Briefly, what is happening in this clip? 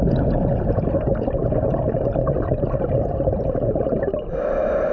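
Scuba diver breathing through a regulator underwater.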